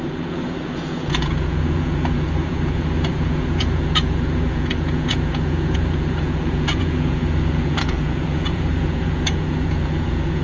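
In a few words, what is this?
toy van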